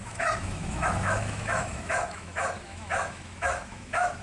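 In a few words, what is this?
dog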